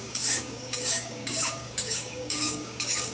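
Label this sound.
metal file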